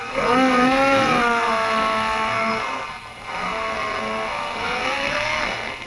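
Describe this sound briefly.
Electric ducted fan of a 70 mm EDF model A-4 Skyhawk jet being run up.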